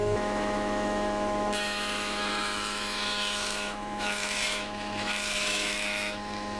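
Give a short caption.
Electric planer-jointer running with a steady motor whine, while its cutterhead shaves a thick softwood scaffold board. The rougher cutting noise comes and goes as the board is fed across the knives.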